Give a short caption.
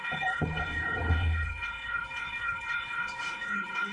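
Level-crossing warning bell ringing.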